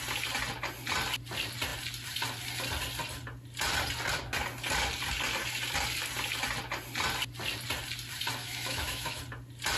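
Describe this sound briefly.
Wooden spoon stirring cooked macaroni in a pot: soft, irregular scraping and clicking.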